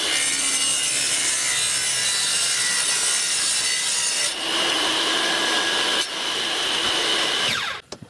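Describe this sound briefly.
Bench table saw cutting through a wooden board.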